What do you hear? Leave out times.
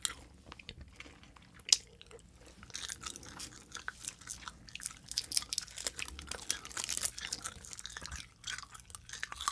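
Close-miked chewing and mouth sounds of edible tape candy being bitten and eaten, with many irregular sharp clicks and crackles.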